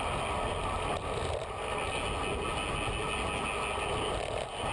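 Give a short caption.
Steady rushing wind and road noise picked up by a handlebar-mounted GoPro Hero HD on a moving road bike, with a few brief knocks.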